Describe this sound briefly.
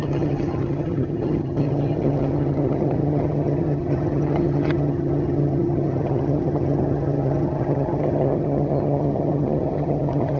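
Motorcycle engine running as the bike is ridden along a rough dirt track, heard on board with road rumble.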